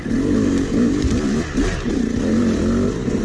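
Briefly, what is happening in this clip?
Yamaha YZ250X two-stroke dirt bike engine revving up and down under load as it climbs a rocky trail, its pitch rising and falling constantly with the throttle.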